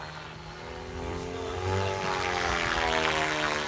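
Align T-Rex 700X electric RC helicopter flying past overhead: the rotor and drivetrain whine grows louder, its pitch rising and then dropping in the middle as it goes by.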